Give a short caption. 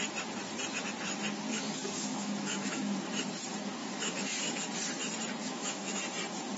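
Nib of a Staedtler Initium Metallum fountain pen scratching softly across paper in a run of short, irregular strokes as cursive words are written.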